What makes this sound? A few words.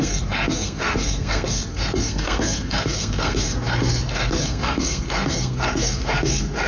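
air pump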